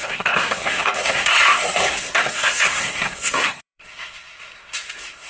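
A long metal ladle scraping and stirring a thick yellow mixture in a large aluminium pot, in quick irregular strokes. After a sudden break about three and a half seconds in, a steadier, quieter sound as a thin stream of oil is poured into the empty pot.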